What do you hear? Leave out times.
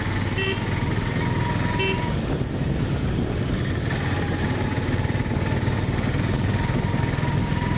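A motor vehicle's engine running on the move, its pitch rising as it picks up speed.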